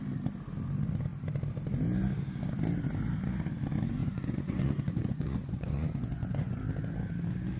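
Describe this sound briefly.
Small off-road motorcycle engine running on a muddy trail, its revs rising and falling over and over, with knocks and rattles from the bike over rough ground.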